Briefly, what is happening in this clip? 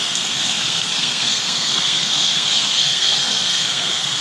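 Steady, high-pitched drone of insects in the forest, with faint background rustle.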